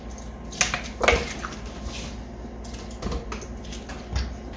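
A handful of light, scattered clicks and taps from a plastic lemon-juice squeeze bottle being squeezed and held over a blender jar, over a faint low steady hum.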